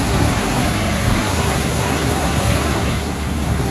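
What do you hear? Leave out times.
Steady rushing of a rocky moorland stream (beck) running down a ravine, an even unbroken noise.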